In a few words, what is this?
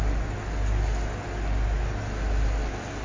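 boat engine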